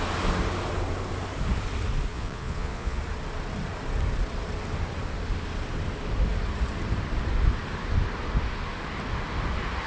Birds vs. morning traffic
Spring is coming! Going to the tram every morning I noticed that a) it is already becoming bright at 7:30 b) that the birds are singing in the morning and evening. In the morning though, they have to try hard to predominate the noise of traffic.